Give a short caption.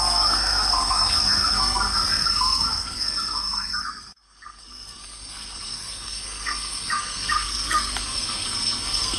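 Outdoor insect chorus: crickets or cicadas buzzing steadily at a high pitch.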